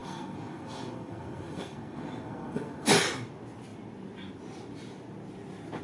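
A kettlebell lifter's breathing under the effort of one-arm long cycle: a single loud, sharp burst of breath like a cough about three seconds in, over a steady background hiss.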